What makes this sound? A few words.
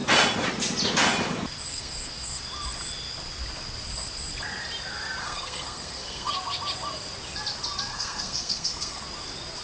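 birds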